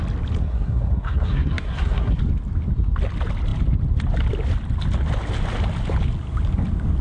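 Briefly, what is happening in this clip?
Wind buffeting the microphone in a steady low rumble.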